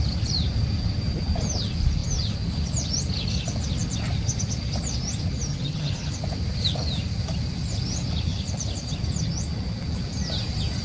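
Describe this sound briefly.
Outdoor ambience: birds chirping over a steady high-pitched tone.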